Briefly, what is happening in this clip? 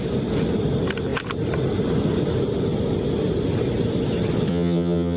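Small gas canister camp stove burner running with a steady low roar under a pan of water.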